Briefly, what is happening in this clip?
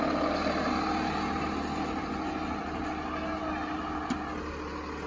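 Farmtrac 60 tractor's diesel engine running steadily while pulling a loaded soil-scraper leveller through a ploughed field.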